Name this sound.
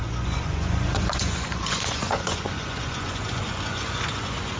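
car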